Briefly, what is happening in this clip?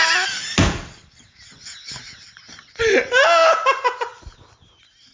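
Two people laughing hard.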